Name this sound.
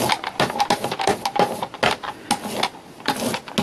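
brayer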